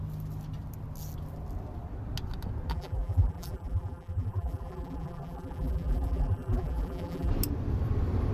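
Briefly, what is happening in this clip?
Ratchet and metal hand tools clicking and clinking on a car engine.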